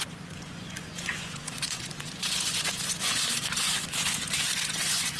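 Aluminium foil crinkling in irregular bursts as a foil-wrapped parcel is handled and laid on a wire grill, over a steady low hum.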